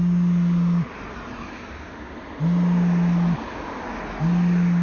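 Mobile phone vibrating with an incoming call: a low, loud buzz about a second long, pulsing three times with gaps of about a second and a half and then about a second.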